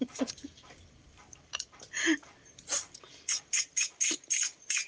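Lips sucking at cooked snail shells to draw out the meat: a rapid series of short, sharp slurping sucks in the second half.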